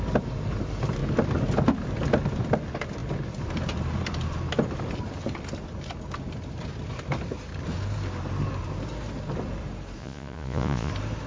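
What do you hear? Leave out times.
Fiat Panda 4x4 engine running hard off-road, heard from inside the cabin, with knocks and rattles as the car crashes over the rough, muddy track.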